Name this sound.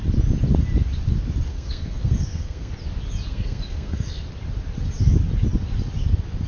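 birds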